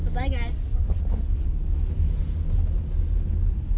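Steady low road rumble of a car heard from inside the cabin while driving. A child's voice makes a short sound about half a second in.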